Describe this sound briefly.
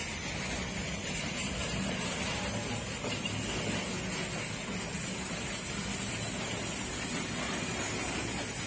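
Freight train of container flatcars and boxcars rolling past at close range: a steady noise of steel wheels running on the rails.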